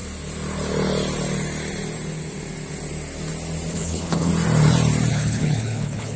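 A motor vehicle's engine going past, growing louder to a peak about four and a half seconds in and then fading, with one sharp knock just before the peak.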